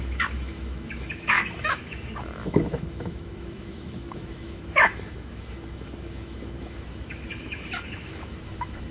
Av. Salgueiro Maia, Melgaço, Portugal - ATLAS I Melgaço - Charca
Charca da Escola Secundária de Melgaço
sound workshop